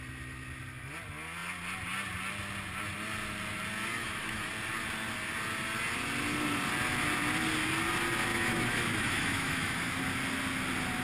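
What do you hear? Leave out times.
Polaris snowmobile engine heard from the rider's seat: it runs steadily.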